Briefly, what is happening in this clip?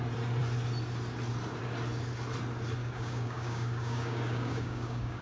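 Electric opener raising a sectional garage door.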